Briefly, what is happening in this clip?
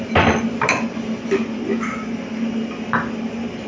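Kitchen clatter.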